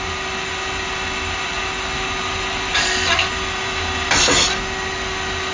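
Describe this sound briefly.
Rice cake popping machine running.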